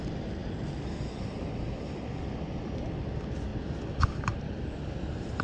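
Steady low rumble of harbour background noise, with a few short sharp clicks a little past halfway and again near the end.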